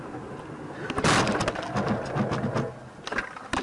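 A vehicle collision: a sudden loud crash about a second in, followed by a couple of seconds of crunching and scraping, then a few sharp clicks near the end.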